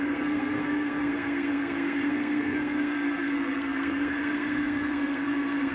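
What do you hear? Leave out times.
Water rushing through a homemade drum-built waterwheel as it turns, with a steady hum from the belt-driven generator it spins to light the bulbs.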